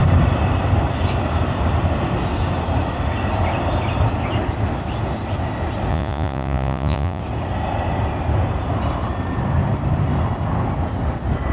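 Steady low rumble of a double-stack intermodal freight train's cars rolling past on the track.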